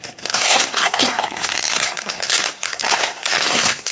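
Crinkling of a Pop Mart foil blind bag and rustling of its cardboard box as hands pull the bag out and handle it, in a run of irregular crackles.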